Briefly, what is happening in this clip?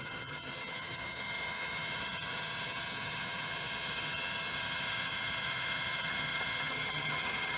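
Ultrasonic cleaner running with water in its steel tank: a steady, loud buzzing hum made of many held tones with a hiss on top.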